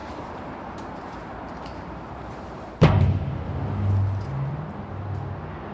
Sulphur point motorway walk underpass, Northcote Point, Auckland, New Zealand - Sulphur point motorway walk underpass
Recording made under the motorway en-route to Sulphur Beach Reserve